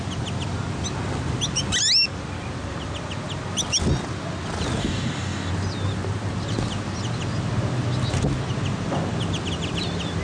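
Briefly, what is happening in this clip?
American goldfinches at the water's edge: many short, high chirps and twitters scattered throughout.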